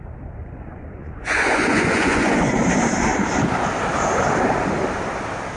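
Atlantic surf on a sandy beach: a low, dull rush of wind and water, then about a second and a half in a much louder wash as a wave breaks and runs up the sand, slowly fading near the end.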